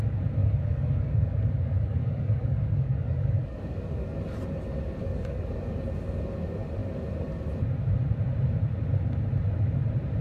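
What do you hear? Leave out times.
Airbus A380 cabin noise on approach with flaps extended.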